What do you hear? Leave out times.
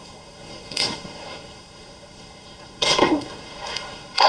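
Cut flower stems and leafy foliage being handled and pushed into a glass vase: light rustling and scattered small clicks.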